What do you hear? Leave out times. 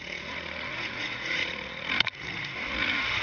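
Motocross bike engine heard from on board, revving up and down as the rider shifts and throttles through the track at racing pace. Several sharp knocks cut in as the bike hits bumps.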